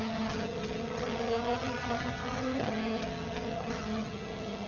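Rally car engine running hard under acceleration, its pitch climbing slowly, then dropping sharply about three seconds in as it changes up a gear.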